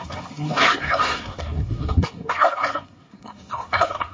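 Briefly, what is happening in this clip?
Domestic turkey gobbling in several separate bursts.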